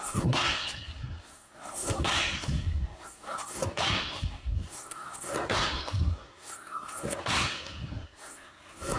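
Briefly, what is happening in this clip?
Slam ball thrown down hard onto a gym floor again and again.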